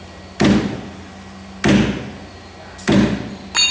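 Heavy blows struck on a large lim (ironwood) log with a long-handled tool: three sharp thuds about a second and a quarter apart. Near the end comes a shorter clank with a high metallic ring.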